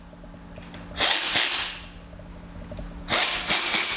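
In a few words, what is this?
power driver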